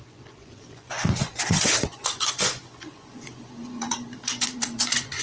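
Sharp clicks and rattles as a small amplifier's finned aluminium case is handled and the rubber bands holding it shut are pulled off. The clicks come in two clusters, starting about a second in.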